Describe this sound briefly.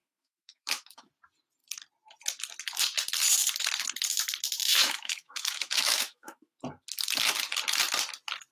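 Cellophane wrappers of Mosaic NFL football cello card packs being torn open and crinkled by hand.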